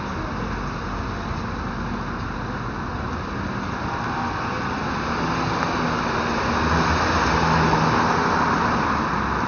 Avenue du Mont-Royal O, Montréal, QC, Canada - Busy Crossroad and whistling man, evening
Mont Royal ave, Zoom MH-6 and Nw-410 Stereo XY